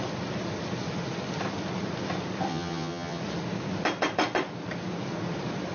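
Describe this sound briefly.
Onion-and-spice masala sizzling in a nonstick frying pan as it is stirred with a wooden spatula.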